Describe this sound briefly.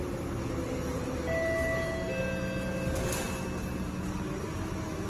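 City feeder bus heard from inside the cabin while driving: a steady low rumble of engine and road.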